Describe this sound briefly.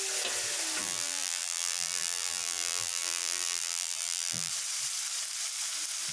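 Ground chili, shallot and garlic spice paste frying in hot oil in a wok, a steady sizzle, stirred with a metal spatula that knocks against the pan now and then.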